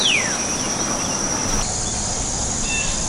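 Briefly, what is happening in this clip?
Woodland ambience of birds and insects, edited together in short pieces.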